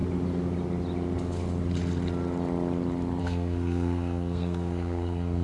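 An engine running steadily, giving an even, unchanging drone, with a few faint high chirps over it.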